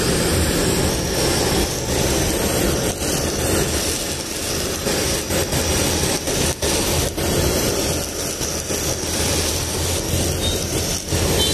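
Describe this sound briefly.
Handheld gas blowtorch flame roaring steadily as it sears the sauce-topped chaat for a smoky, tandoori-style char.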